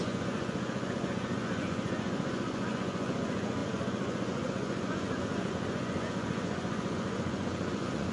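Steady murmur of a large outdoor crowd, many voices blending into an even background noise with no single voice or event standing out.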